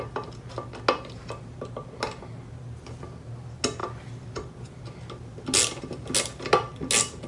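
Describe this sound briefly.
Metal hand driver turning the handle screw of a frying pan.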